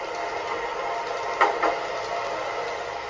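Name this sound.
train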